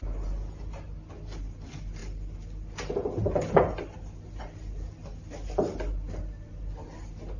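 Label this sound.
hammer on wood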